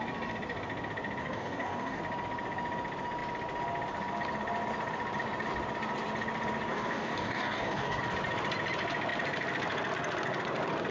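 Ride-on miniature steam locomotive and its passenger cars running on small-gauge track, a rapid, even rhythmic clatter that grows louder as the train approaches and passes close by near the end.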